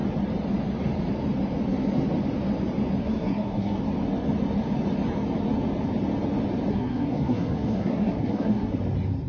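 Zugspitze railway train running steadily, heard from on board: an even, low-pitched running noise of the carriage on the track. The sound changes abruptly near the end.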